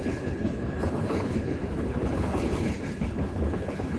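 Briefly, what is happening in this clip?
Covered hopper cars of a freight train loaded with potash rolling past, a steady heavy rumble with repeated wheel clacks over the rail joints.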